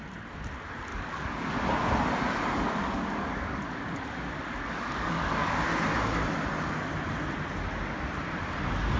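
Cars passing on a street: tyre and engine noise swells about two seconds in and again around six seconds, with a low rumble building near the end.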